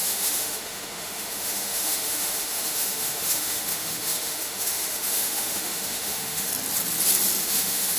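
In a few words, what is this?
plastic glove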